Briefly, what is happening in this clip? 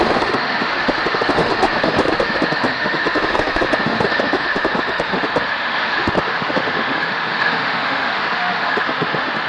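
Biplane in flight: its engine running steadily under loud rushing slipstream, heard from a camera on the top wing.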